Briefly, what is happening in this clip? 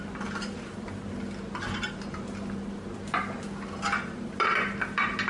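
Small clear plastic cups handled and set down one by one into a glass baking dish of chicken wings: a scatter of light plastic clicks and knocks against the glass.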